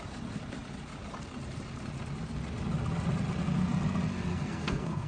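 Small fishing boat's outboard motor running, growing louder about two and a half seconds in, with one light knock near the end.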